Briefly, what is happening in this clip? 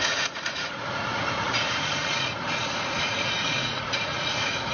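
Wood lathe turning: a hand-held turning chisel cutting a spinning wooden spindle, a continuous scraping rasp of shavings being peeled off, rising and falling in loudness as the blade is worked along the piece.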